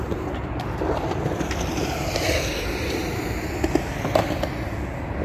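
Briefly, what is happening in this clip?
Wheels rolling on the concrete of a skatepark over a steady low rumble.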